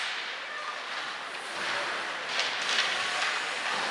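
Sharp crack of a hockey stick or puck striking on the rink right at the start, then a few more knocks and clatters about two and a half to three seconds in, over the steady hiss of skates and arena noise.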